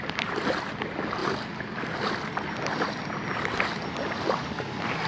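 Rain falling steadily on floodwater, a continuous hiss peppered with many small sharp drop taps.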